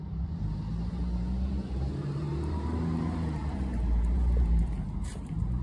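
A car passing on the road alongside, its engine and tyre rumble building to its loudest about five seconds in and then easing off.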